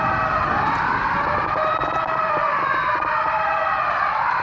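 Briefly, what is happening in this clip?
Several emergency-vehicle sirens wailing at once, their rising and falling tones overlapping out of step, over a low rumble of vehicle noise.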